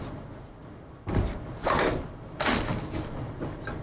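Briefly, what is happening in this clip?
Hands opening a cardboard trading-card box and lifting out a clear plastic card case: short scrapes, slides and knocks of cardboard and plastic.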